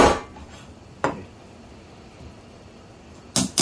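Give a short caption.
Scattered sharp knocks and clinks of kitchen utensils and dishes being handled, irregularly spaced.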